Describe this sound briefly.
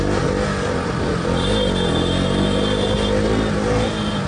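A KTM motorcycle engine running while riding through traffic, its revs rising and falling, with wind noise on the microphone.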